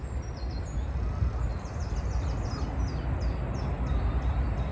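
Small birds singing, a quick run of short, high, downward chirps, over a steady low rumble of wind on the microphone.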